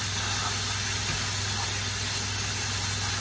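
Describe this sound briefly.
Ground beef beginning to sizzle in a skillet as a utensil breaks up and stirs the raw meat in the pan, over a steady low hum.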